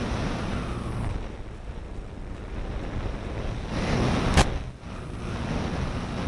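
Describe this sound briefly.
Airflow rushing over the microphone of a keychain camera riding on an E-flite Apprentice RC airplane in flight, with the low drone of the plane's electric motor and propeller underneath.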